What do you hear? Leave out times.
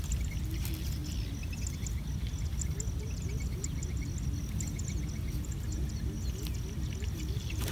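Wild red junglefowl flapping its wings and scuffling in dry grass in short bursts.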